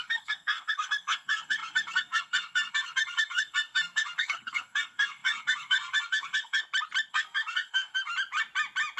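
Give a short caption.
A pair of white-tailed eagles calling loudly on the nest while on alert.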